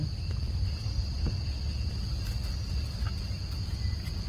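Steady high-pitched insect chorus, one continuous buzzing tone, over a low rumble.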